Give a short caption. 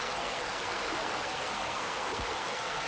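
Loud, steady rush of splashing water from a spa spillover pouring into a pool, with the spa's bubblers.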